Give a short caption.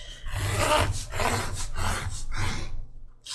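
Stitching groover cutting a stitch-line groove along the edge of a leather belt strap, in a run of short scraping strokes with brief pauses between them.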